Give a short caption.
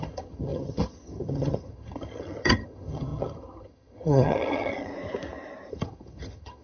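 Close-up eating sounds: chewing and biting into a sandwich.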